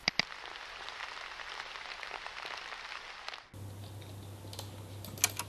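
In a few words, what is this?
mouse clicks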